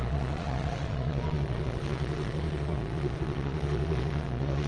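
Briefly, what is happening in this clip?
Ferry launch's engine running with a steady drone, with water churning along the hull.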